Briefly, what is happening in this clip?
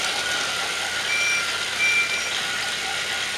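Battery-powered Trackmaster toy train motors whirring steadily, with a thin constant whine.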